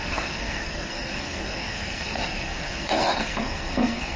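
Chopped vegetables and chicken sizzling in hot oil in a wok while being stir-fried with a spoon, which knocks and scrapes against the wok about three seconds in and again near the end.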